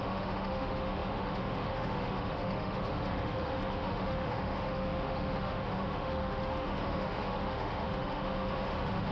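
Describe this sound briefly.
Tugboat's diesel engine running steadily: a loud, constant drone with a steady whine on top and no change in pace.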